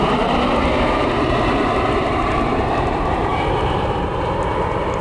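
Steady rushing noise of a passing vehicle, slowly fading.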